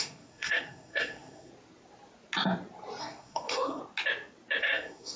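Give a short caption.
Typing.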